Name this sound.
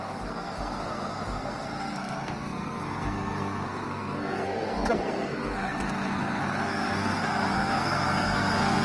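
lawn mower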